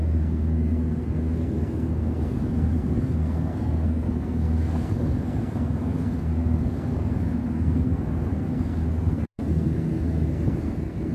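Motor yacht's engine running steadily underway, a low drone, with water rushing along the hull and wind buffeting the microphone. The sound cuts out for an instant about nine and a half seconds in.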